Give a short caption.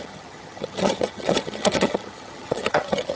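Thin clear plastic tub being handled and tilted: several bursts of short plastic clicks and crackles.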